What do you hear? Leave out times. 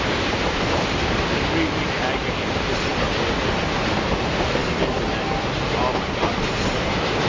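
Narrow-gauge passenger train running along the rails, heard from on board: a steady rumble with wheel clatter.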